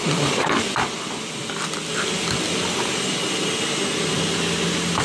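Boxes being handled on a table: a few short clicks and knocks about a second in, and another single click near the end, over a steady low hiss.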